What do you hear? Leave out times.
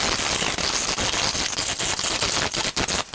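Hand file rasping along the cut edge of a steel channel in quick, uneven strokes, deburring the metal.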